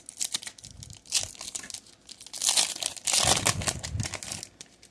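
Foil wrapper of a Pokémon trading card booster pack crinkling in the hands and being torn open, the loudest tearing and crackling about two to four seconds in.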